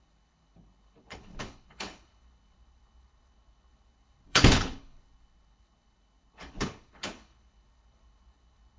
Door Open and Close, Lock
Closing, door, Flat, lock, locking, Metal, Opening, unlocking